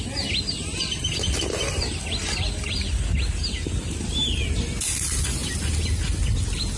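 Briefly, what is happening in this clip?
A bird calling outside in a rapid run of short, falling chirps over a low steady background rumble. A brief noisy rush.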